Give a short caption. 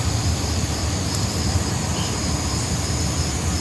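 Steady low rumble of outdoor background noise at night, with a few faint clicks.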